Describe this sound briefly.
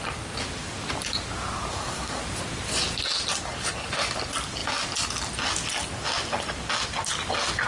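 Close-miked chewing of yeolmu kimchi bibimbap: many small crisp crunches and wet mouth clicks.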